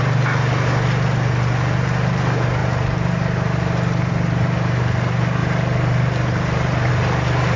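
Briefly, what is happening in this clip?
A steady low motor hum runs under a rushing noise that swells and fades.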